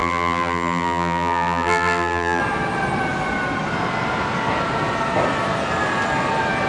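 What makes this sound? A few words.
fire truck siren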